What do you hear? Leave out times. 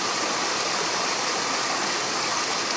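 Steady rush of stream water spilling over a low weir, an even hiss with no change in level.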